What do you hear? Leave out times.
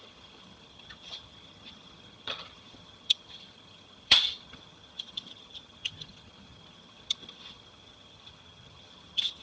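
Small metallic clicks and rattles of a Colt 1860 Army cap-and-ball revolver being handled while it is loaded, scattered and quiet.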